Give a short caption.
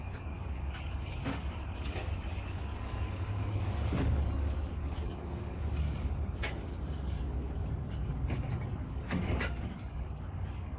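Sharp knocks and clunks, about half a dozen spread out.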